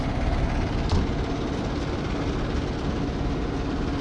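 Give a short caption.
A fire engine's diesel engine running steadily with a loud, continuous rumble, with scattered knocks and clanks over it in the later part.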